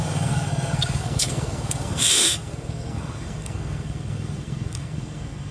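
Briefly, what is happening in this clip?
Outdoor background: a steady low rumble with faint distant voices.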